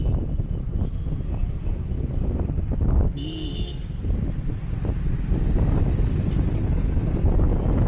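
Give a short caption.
Steady low rumble of city road traffic heard from a moving vehicle.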